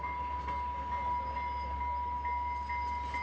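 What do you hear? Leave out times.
New Mexico Rail Runner commuter train passing at speed, its bilevel coaches rumbling and clattering by on the rails.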